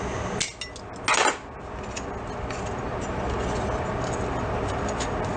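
Small metal hand tools clinking: a sharp metallic click about half a second in, then a short clatter a moment later, as locking pliers are unclamped from a steel lamp bracket and set down on the workbench. Faint handling ticks follow.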